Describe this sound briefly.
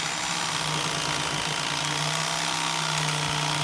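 An engine running steadily with a constant hum.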